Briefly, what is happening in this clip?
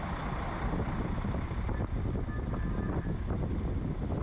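Engine of a truck-mounted crane running steadily while it hoists and lowers a net bag of herring, with wind buffeting the microphone.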